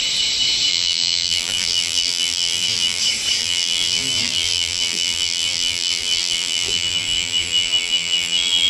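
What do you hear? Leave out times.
Rainforest insect chorus: high-pitched, steady buzzing and trilling.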